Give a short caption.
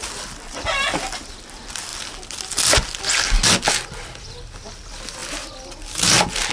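Chickens clucking now and then, with a series of sharp knocks and clicks.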